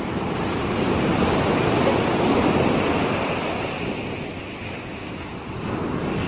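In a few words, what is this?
ocean waves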